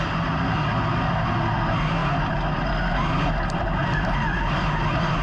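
Dirt-track race car's engine running hard at high revs, heard from inside the cockpit, with tyre and dirt noise as the car slides through a turn.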